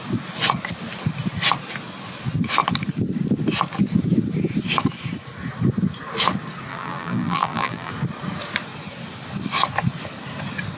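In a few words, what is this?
knife chopping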